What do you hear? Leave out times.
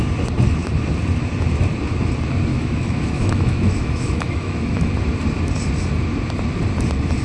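Alishan Forest Railway narrow-gauge train running, heard from inside the carriage: a steady low rumble of wheels on rail and the train's running gear.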